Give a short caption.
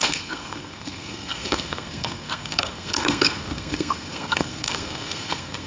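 Irregular clicks and snaps of rubber loom bands being stretched and hooked over the pegs of a plastic band loom, handled close to the microphone.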